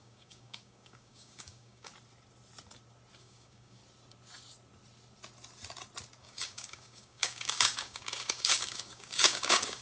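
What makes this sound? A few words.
card pack wrapper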